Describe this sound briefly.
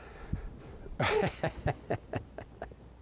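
Metal hand tools clattering.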